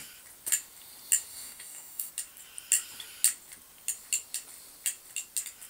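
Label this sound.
hands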